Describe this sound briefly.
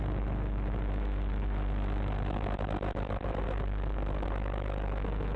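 Small racing quadcopter's electric motors and propellers running, heard loud and distorted through its onboard camera's microphone, with a steady hum.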